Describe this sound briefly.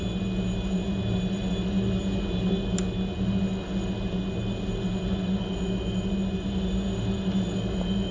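Rescue helicopter on a helipad with its engine running and rotors turning, not yet shut down: a steady low hum and rumble under a high, even turbine whine, heard through a window.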